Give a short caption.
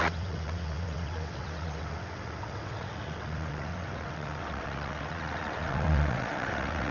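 Motor vehicles of a cycle-race convoy passing on a road.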